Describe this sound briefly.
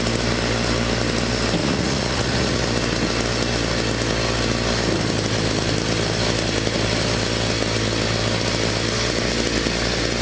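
Ford 1710 tractor's three-cylinder diesel engine running steadily under load while its forks move a heavy wooden hunting blind, its engine speed stepping up and down a few times.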